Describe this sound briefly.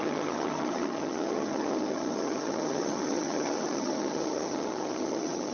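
Ride-on miniature live-steam train running along its track: a steady rumble and clatter of small wheels on the rails.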